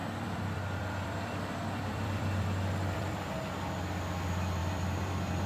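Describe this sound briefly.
Cummins NTC 290 turbocharged inline-six diesel of a 1976 Kenworth C500 winch truck running as the truck drives slowly, a faint high whine over the engine note.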